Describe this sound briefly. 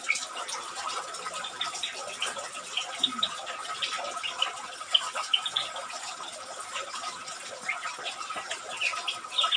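Bulbuls in a small aviary chirping and calling, many short overlapping calls throughout, with a faint steady tone underneath.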